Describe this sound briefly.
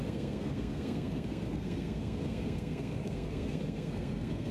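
Steady low rumble of a jet airliner's engines and rushing air heard inside the passenger cabin, unchanging throughout, as the aircraft descends toward landing.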